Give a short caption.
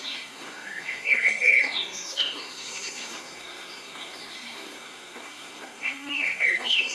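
Red-vented bulbul calling.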